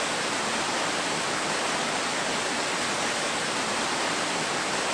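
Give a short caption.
Small mountain creek rushing over rocks and riffles: a steady, loud rush of water whose tone shifts a few times.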